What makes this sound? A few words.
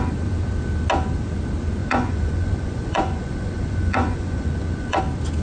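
clock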